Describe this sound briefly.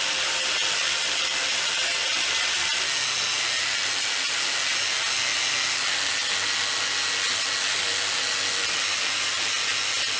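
Angle grinder grinding the rivet heads off a rusty riveted mower blade bar.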